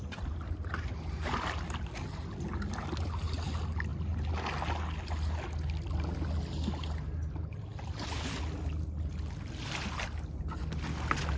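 Wind rumbling on the microphone, with small lake waves lapping against a rocky shore in soft surges every few seconds.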